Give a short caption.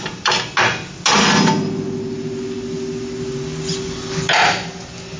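Hammer blows on the steel steering knuckle of a 1968 Camaro's front suspension, driving the ball joint studs loose from their tapers.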